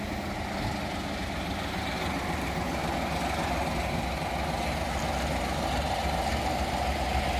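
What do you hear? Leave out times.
A diesel locomotive's engine running steadily as the locomotive moves slowly along the track.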